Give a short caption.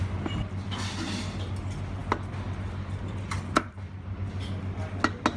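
Sharp knocks on a thick wooden chopping block as a cleaver and a roast chicken are handled on it. There are four knocks.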